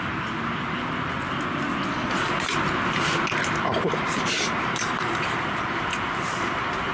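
Someone eating: chewing, with a handful of sharp clinks of chopsticks against a metal mess tin of rice between about two and five seconds in, over a steady hiss.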